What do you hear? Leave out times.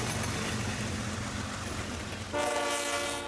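Diesel freight locomotive's air horn sounding a long blast.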